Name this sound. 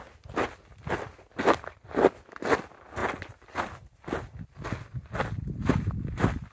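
footsteps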